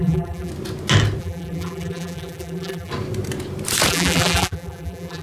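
A sip from a glass of spiked seltzer over ice: a short crackly noise about four seconds in that cuts off abruptly. Before it come faint handling sounds and one light tap about a second in.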